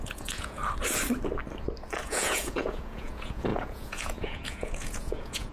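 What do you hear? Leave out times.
Close-miked mouth sounds of a person biting and chewing soft layered crepe cake, with irregular short sharp clicks and smacks.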